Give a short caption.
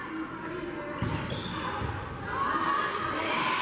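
Indoor volleyball rally: hits on the ball and short squeaks of court shoes on the gym floor, over players and spectators calling out in the echoing hall.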